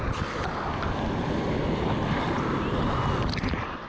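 River whitewater rushing and splashing over the camera, a steady loud rush with a few sharp knocks about three and a half seconds in.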